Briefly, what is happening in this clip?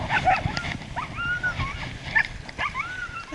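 Sled dogs whining and yipping.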